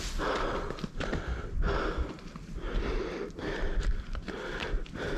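A hiker breathing hard in quick, regular breaths while climbing, with footsteps.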